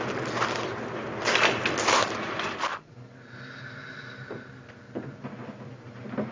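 Outdoor background noise that swells for a moment about a second in, then drops off suddenly about two and a half seconds in to a quiet room with a low hum and a few faint clicks.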